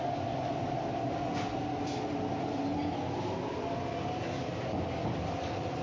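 MTR East Rail Line R-Train, a Hyundai Rotem electric multiple unit, running along the line as heard from inside the carriage: a steady rumble of wheels on rail with a wavering motor hum and a few light clicks.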